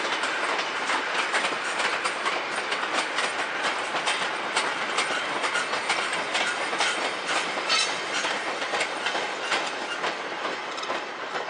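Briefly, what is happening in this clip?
Steam-hauled goods train of short wagons rolling past, wheels clicking rhythmically over the rail joints.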